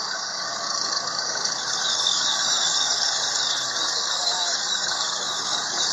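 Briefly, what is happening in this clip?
Tracked armoured vehicle driving past, its tracks squealing over the sound of the engine.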